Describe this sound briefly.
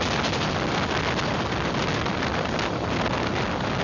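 Wind rushing over the microphone at the open door of a passenger express train running at high speed, over the steady rumble of the coaches on the rails.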